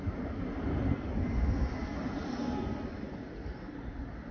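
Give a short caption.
Bombardier Flexity 2 light-rail tram running along street-side track.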